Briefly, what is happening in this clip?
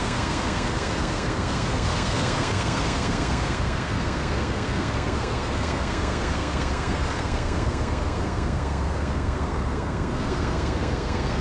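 Surf washing up on a sandy beach.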